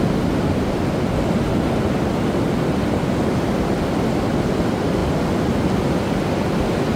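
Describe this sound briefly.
Low surf breaking offshore and washing thinly up a sandy beach: a steady, even rush of water.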